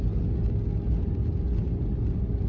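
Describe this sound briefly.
Airliner cabin noise aboard an Airbus A320 rolling out on the runway after landing: a loud, steady low rumble of wheels and engines, with a faint steady hum over it.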